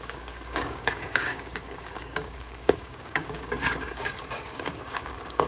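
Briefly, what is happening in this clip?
Blue crabs sizzling in a stainless steel pot with a little soda broth, a steady frying sizzle underneath.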